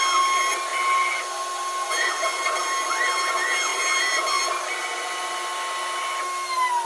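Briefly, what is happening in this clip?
CNC router spindle whining at a steady high pitch while its bit carves a wooden board, with wavering cutting noise as the tool moves through the cut.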